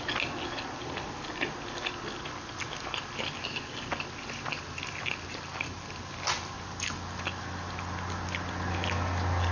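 Close-miked chewing and small mouth clicks of someone eating, with scattered light clicks. A low hum grows louder over the last few seconds.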